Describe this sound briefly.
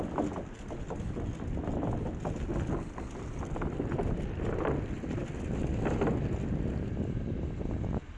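Wind rushing over the microphone and the rumble of an electric scooter rolling along a boardwalk, with frequent irregular clacks.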